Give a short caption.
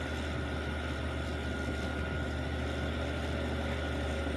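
Caterpillar D6G bulldozer's six-cylinder diesel engine running steadily under load while the blade pushes a heap of wet soil. A faint high whine comes and goes above the engine.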